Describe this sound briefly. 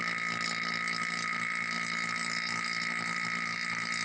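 Electric refrigeration vacuum pump running with a steady buzzing hum, pulling the air conditioner's refrigerant system down to a deep vacuum to draw out air and moisture.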